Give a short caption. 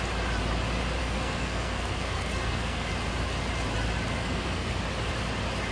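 Heavy diesel engine of earthmoving machinery running steadily under load.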